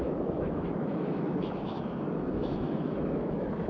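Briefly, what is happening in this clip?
Steady rush of fast-flowing stream water over rocks, with a few faint light ticks.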